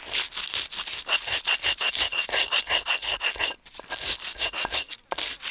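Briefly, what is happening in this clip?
Wooden pestle grinding fresh chilies and salt against a flat stone mortar.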